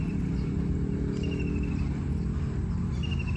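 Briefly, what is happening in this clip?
Outdoor ambience.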